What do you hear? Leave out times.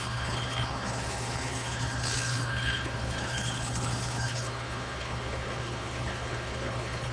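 Table saw with a dado blade running and cutting wood.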